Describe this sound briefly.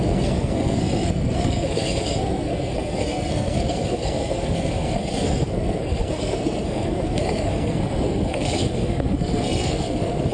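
Hershey electric train running along the track, heard from the cab: a steady low rumble and rattle of wheels on rail, with scattered sharper clicks and knocks.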